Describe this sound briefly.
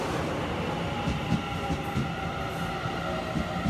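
Taiwan Railway EMU900 electric multiple unit arriving and braking to a stop: it grows louder as it runs in.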